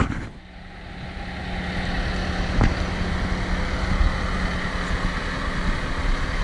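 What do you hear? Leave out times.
Heavy-equipment engine running steadily, with a few sharp knocks along the way.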